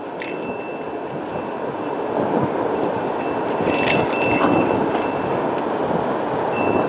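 Loose handlebar bell on a folding bike jingling in short, irregular rings as the bike goes over bumps, loudest about three and a half seconds in, over steady wind and road noise from riding.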